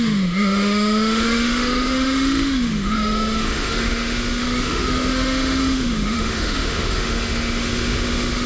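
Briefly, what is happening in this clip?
1982 Honda CB900 Custom's inline-four engine running through a Mac 4-into-1 exhaust, accelerating up through the gears.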